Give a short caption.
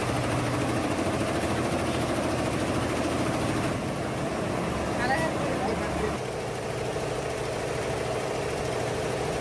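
Multi-head computerized embroidery machine (Tajima) running, its needles stitching in a steady, dense mechanical clatter and hum.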